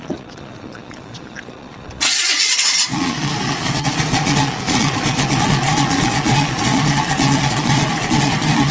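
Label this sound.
car engine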